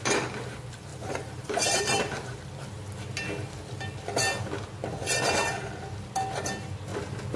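A steel spoon stirs and scrapes a thick masala paste frying in a metal pot, with about five separate scraping strokes that ring against the metal.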